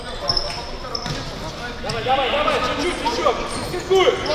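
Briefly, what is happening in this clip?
Futsal ball being kicked and bouncing on the wooden floor of a large, echoing sports hall, as repeated sharp knocks, with voices calling around the court.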